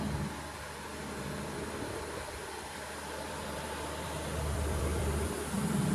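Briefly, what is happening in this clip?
Perkins diesel engine of an FG Wilson XD250P1 275 kVA silent generator set running at a steady, constant speed, with an even low hum that stays on one pitch and shifts only slightly in loudness.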